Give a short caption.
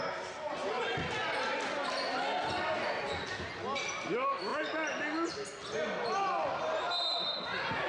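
A basketball being dribbled and bounced on a hardwood gym floor amid indistinct shouts and chatter from players and spectators, all echoing in a large hall.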